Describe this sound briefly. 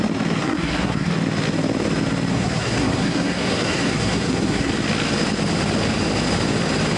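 Steady mechanical drone like an engine running, with a faint high whine over it and no change in pitch or level.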